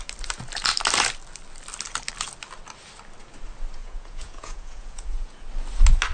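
Parts of a dismantled iPad being handled and worked apart by hand: irregular small clicks, crinkling and scraping, with louder bursts about a second in and near the end.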